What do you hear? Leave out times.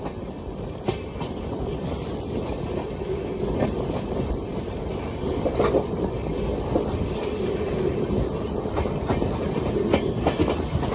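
Indian Railways train running at speed, heard from on board: a steady rumble with wheels clattering over the rails.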